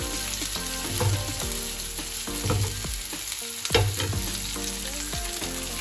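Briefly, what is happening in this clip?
Whole marinated fish shallow-frying in sunflower oil in a frying pan: a steady sizzle, with a slotted spatula scraping and knocking against the pan now and then as the fish is turned.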